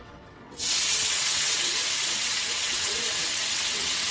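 A piece of masala-marinated pomfret hits hot oil in a frying pan and the oil breaks into loud sizzling less than a second in, then keeps frying with a steady sizzle.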